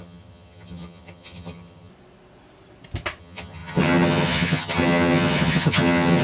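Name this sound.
chainsaw starter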